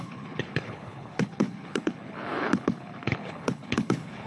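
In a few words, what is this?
fireworks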